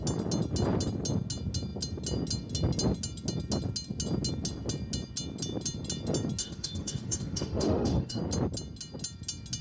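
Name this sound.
crossing bell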